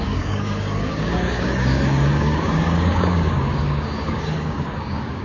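Low rumble of a motor vehicle engine, growing louder about one and a half seconds in and easing off again.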